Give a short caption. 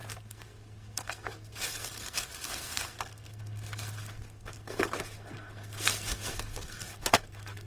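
A thin plastic shopping bag and cardboard packaging rustling and crinkling in irregular bursts as hands dig through them, with a few sharper crackles. A steady low hum runs underneath.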